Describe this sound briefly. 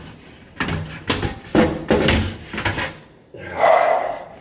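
Sheet-metal blower housing knocking and scraping against the air handler's slide rails as it is worked into the cabinet: a sudden clunk.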